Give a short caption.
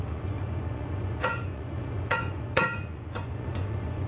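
Hammer blows ringing on the steel of a mooring winch brake band while its lining is renewed.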